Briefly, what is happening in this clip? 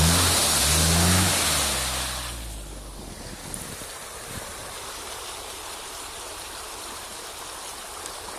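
Off-road 4x4's engine revving up and down as it pushes through deep mud past close by, its tyres churning the mud.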